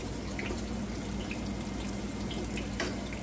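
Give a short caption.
Ripe plantain slices sizzling steadily in hot oil in a frying pan, with three sharp knocks of a utensil against the pans as they are turned.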